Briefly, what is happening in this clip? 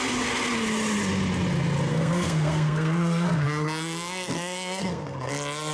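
Citroën Saxo VTS rally car's 1.6-litre four-cylinder engine at high revs, the pitch dropping and climbing again through lifts and gear changes as it is driven hard past.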